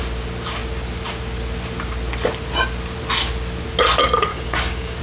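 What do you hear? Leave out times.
Scattered short crunches and crinkles of someone eating snack chips from a bag.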